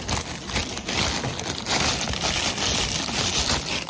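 Thin plastic bag of toast rusks crinkling as it is handled and opened, in an irregular run of crackles.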